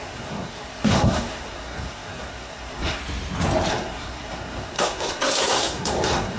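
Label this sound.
kitchen clatter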